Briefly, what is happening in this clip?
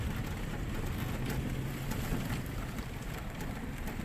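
Steady street-traffic and road noise heard from a moving pedal-powered bicycle sidecar (padyak), with scattered clicks and knocks from the ride.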